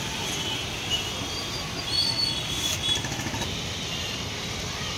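Steady low rumble of street traffic, with a few faint high-pitched squeaks about two seconds in.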